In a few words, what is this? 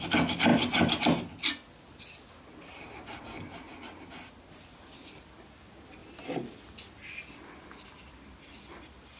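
file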